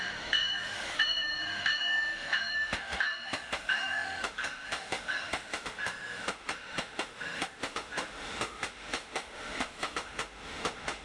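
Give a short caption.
New Jersey Transit multilevel push-pull train passing: the wheels click steadily over the rail joints.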